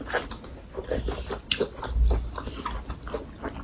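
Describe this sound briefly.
Close mouth sounds of people chewing momo dumplings: soft wet clicks and smacks, scattered and irregular.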